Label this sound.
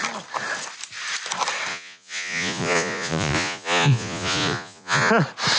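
footsteps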